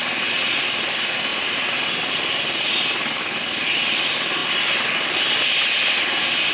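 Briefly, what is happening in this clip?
Airbus H135 (EC135) twin-turbine helicopter running on the ground with its rotor turning: a steady, loud high turbine whine mixed with rotor wash, gently swelling and easing.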